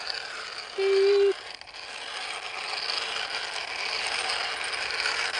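Plastic toy dump truck's wheels rattling and scraping steadily as it is dragged by a string over dirt. About a second in, a brief loud steady hooting tone lasting about half a second.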